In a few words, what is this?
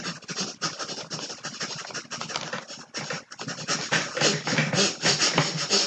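laughter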